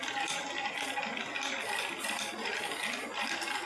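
Ice cubes clinking and rattling in a glass as a cocktail is stirred over lots of ice, giving irregular light clicks about two a second.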